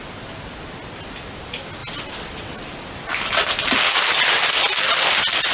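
Rustling and crinkling of cloth and paper being handled, as a packed garment is unfolded and moved. It sets in about three seconds in after a quiet stretch and is loud and irregular.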